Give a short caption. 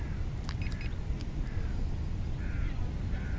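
A bird calling over a low wind rumble.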